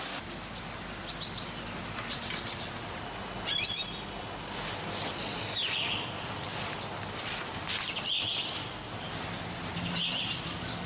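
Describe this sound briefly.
A red Audi sedan: a few sharp clicks and knocks as it is boarded.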